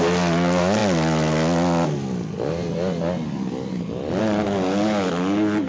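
Dirt bike engines revving on a motocross track, pitch rising and falling as the throttle opens and closes through gear changes. The sound eases off about one and a half seconds in and swells again a little past the middle.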